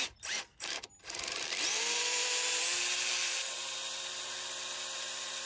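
Milwaukee 28-volt cordless drill driving a bolt on a small engine's throttle-cable bracket. It gives three short trigger blips, then spins up with a rising whine and runs steadily for about four seconds, a little quieter partway through, before stopping abruptly.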